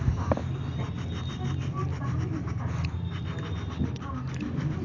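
Green coloured pencil scratching on paper in rapid back-and-forth shading strokes, with a light tap about half a second in.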